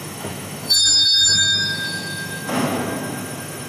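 A small metal bell struck twice in quick succession about a second in, its high ringing tones dying away slowly in a quiet church. A softer, muffled noise follows near the end.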